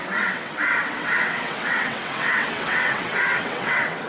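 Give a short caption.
Crows cawing in the palm trees.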